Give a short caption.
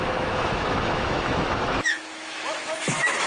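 Jeep driving along a rough dirt track.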